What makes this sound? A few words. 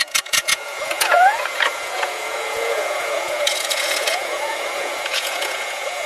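impact driver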